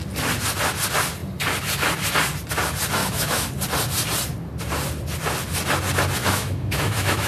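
Stiff-bristled deck brush scrubbing a wet, muddy rug in fast back-and-forth strokes, bristles rasping through the soaked pile, with brief pauses about four and a half and six and a half seconds in.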